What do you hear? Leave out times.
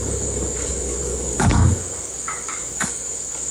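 Steady high-pitched insect chirring, with scattered dull thumps and knocks from oil palm fruit bunches being loaded onto a truck.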